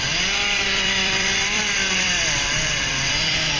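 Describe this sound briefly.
Two-stroke chainsaw running steadily at idle.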